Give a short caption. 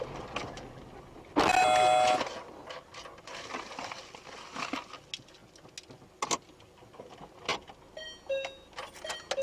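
Car on a dirt track running with a low rumble.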